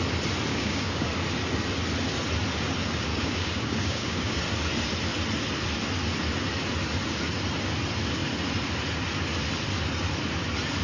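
Freight train of open wagons rolling past on the rails, a steady rumble of wheels and wagons.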